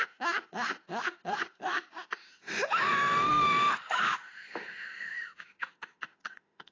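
A young child laughing in quick short bursts, then letting out a loud high-pitched squeal about two and a half seconds in, followed by a few more short laughs.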